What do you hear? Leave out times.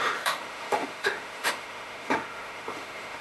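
Irregular soft clicks, taps and smacks from a person signing.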